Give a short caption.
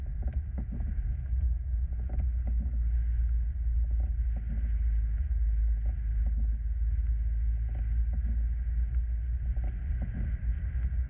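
Vehicle driving on a snow-covered road in a blizzard: a loud, steady low rumble with frequent small knocks and rattles.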